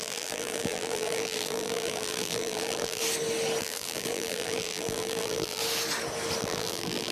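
Philips Performer Ultimate bagged canister vacuum cleaner running with a steady motor whine. Its bare nozzle is drawn over a fabric sofa cushion, and the suction hiss swells and fades with each stroke, about once a second.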